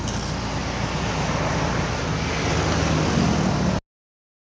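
Road and engine noise of a moving vehicle heard from on board: a steady rushing of tyres and wind over a low engine hum. It stops abruptly about four seconds in.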